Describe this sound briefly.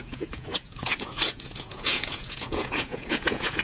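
Close-miked eating sounds: wet chewing and slurping of noodles and stew, with many small clicks of chopsticks against a ceramic bowl.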